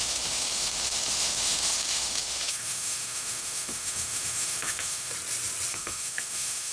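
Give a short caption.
Kimchi fried rice sizzling in a frying pan over a raised gas flame, stirred and scraped with a wooden spatula: a steady frying hiss with scattered light scraping clicks.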